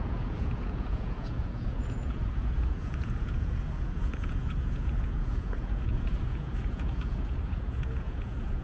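Wind buffeting the microphone as a low, uneven rumble, over general outdoor urban ambience.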